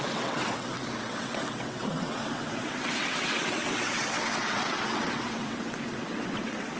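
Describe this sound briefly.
Small waves breaking and washing up a sandy beach.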